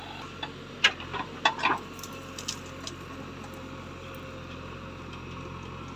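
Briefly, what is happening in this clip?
JCB 3DX backhoe loader's diesel engine running steadily under digging load.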